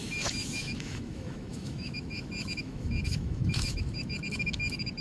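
Handheld metal-detecting pinpointer probing through wood-chip mulch and beeping in short high pulses, one brief beep just after the start, then from about two seconds in a fast run of about five beeps a second as its tip closes on buried metal. Under it is a low rumbling noise and a few scrapes of the tip among the chips.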